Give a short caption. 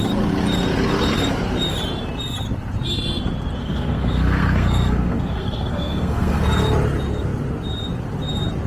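Street traffic: a steady rumble of motor vehicles.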